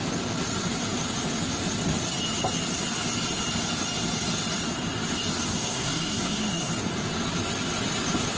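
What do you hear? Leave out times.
Large sawmill band saw running steadily as it rips a date palm trunk lengthwise, a constant dense whir with high whining tones that come and go as the blade cuts.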